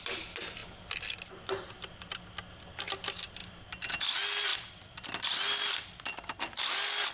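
A few sharp metal taps and clinks around the connecting-rod caps, then three short bursts of a power tool spinning out the rod-cap bolts of an Audi 4.2-litre V8. Each burst lasts about half a second to a second and carries a steady motor tone.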